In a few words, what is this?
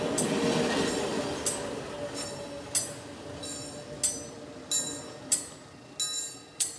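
crossing bell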